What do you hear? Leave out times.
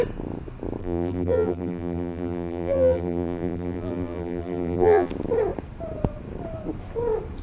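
Cat purring close to the microphone.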